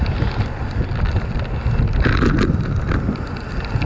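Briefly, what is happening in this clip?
Wind buffeting the microphone over the rumble of knobbly mountain-bike tyres rolling fast downhill on a dirt and gravel track.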